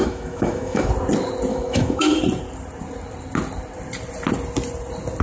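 Tennis ball bouncing on a concrete driveway: a few short, sharp knocks at uneven intervals, the loudest about three and a half seconds in.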